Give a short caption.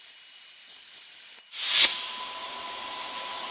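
Thermal Dynamics Cutmaster 60i X air plasma cutter cutting.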